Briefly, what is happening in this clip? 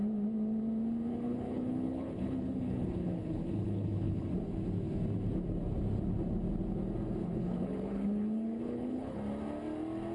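Race car engine heard from inside the cabin, rising in pitch under hard acceleration and dropping sharply at several upshifts.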